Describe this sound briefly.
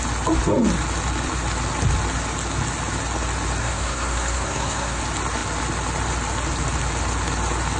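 Diced onion, celery and bell peppers sizzling steadily as they sauté in a skillet, nearly softened.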